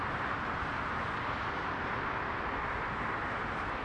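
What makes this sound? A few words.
aircraft noise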